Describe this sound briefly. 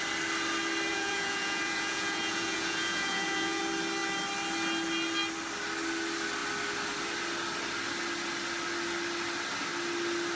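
CNC router spindle cutting a straight groove into a board panel: a steady high whine over a constant hum.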